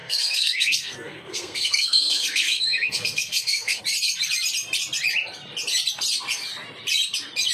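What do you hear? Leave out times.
A flock of small cage birds chirping and twittering continuously, many calls overlapping at once.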